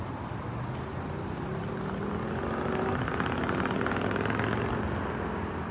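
A steady engine drone with a low hum, swelling a few seconds in and easing off near the end.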